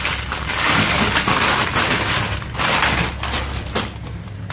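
Clear plastic packaging bag crinkling and rustling as a vacuum part is unwrapped from it, loudest about a second in and again near three seconds, then settling into a few faint clicks.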